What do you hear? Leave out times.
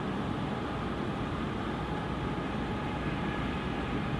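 CN diesel freight locomotives hauling a train of hopper cars past, a steady rumble with faint steady high tones above it.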